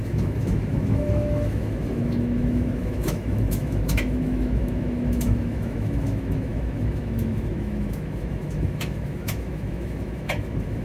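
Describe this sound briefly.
Streetcar running along its tracks, heard from on board: a steady low rumble with a faint motor whine that rises and falls in pitch, and scattered clicks and knocks from the wheels and car body.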